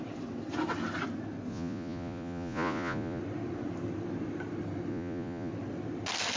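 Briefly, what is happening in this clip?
A few faint knife strokes through a rolled omelette on a cutting board.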